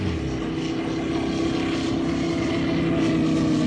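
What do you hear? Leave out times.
Moki S215 five-cylinder radial engine of a large RC Bücker Bü 133 Jungmeister model running in flight, with a propeller drone.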